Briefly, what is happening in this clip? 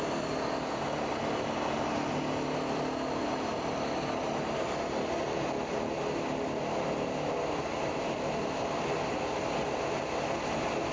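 Il-14's right-hand Shvetsov ASh-82T fourteen-cylinder radial piston engine running steadily during a ground run-up, heard from inside the cockpit, its pitch shifting slightly now and then.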